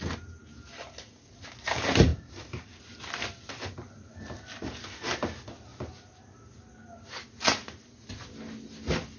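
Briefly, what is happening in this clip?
Plastic stretch wrap and packing tape being torn and crumpled off a wrapped engine part, irregular rustling with sharp crackles and snaps.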